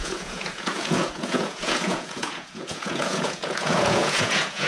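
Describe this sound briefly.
A sack crinkling and rustling as dry cement powder is tipped and poured into a plastic bucket for pointing mortar.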